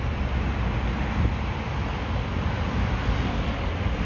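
Steady road traffic noise, a deep even rumble with no separate distinct events.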